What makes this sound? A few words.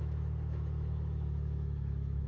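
utility vehicle engine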